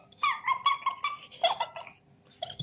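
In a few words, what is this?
baby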